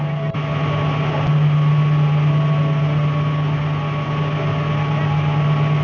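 Steady mechanical hum: a loud, even low drone with a few fainter steady higher tones above it, getting slightly louder about one and a half seconds in.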